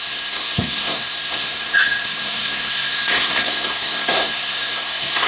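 Chopped cabbage, onion, carrot and garlic sizzling in a kadai as they are stirred with a wooden spatula: a steady frying hiss with a few short scrapes of the spatula against the pan. The vegetables are being dry-roasted to cook off the cabbage's moisture.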